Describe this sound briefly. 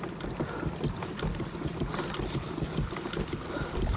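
Fishing kayak under way on a lake: a steady rush of water along the hull and wind buffeting the microphone.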